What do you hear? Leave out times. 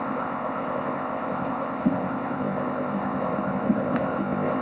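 Steady underwater rushing noise in a shallow rock pool, heard through a submerged camera, with a few scattered sharp clicks.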